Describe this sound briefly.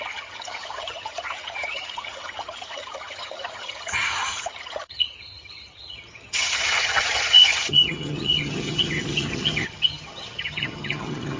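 Chewing and slurping over a steady high-pitched whine.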